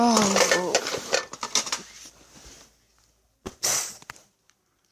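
A person's drawn-out voice sliding down in pitch, fading out about half a second in, followed by a cluster of light clattering clicks from things being handled. A short breathy hiss comes about three and a half seconds in.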